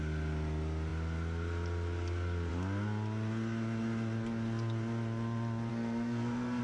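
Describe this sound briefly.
Arctic Cat Wildcat Trail 700 side-by-side's twin-cylinder engine running under way, heard from on board.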